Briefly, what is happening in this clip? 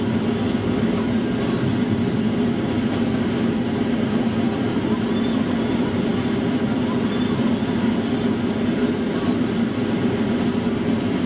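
Tram running along street track, heard from the driver's cab: a steady hum and rumble of motors and wheels on rail.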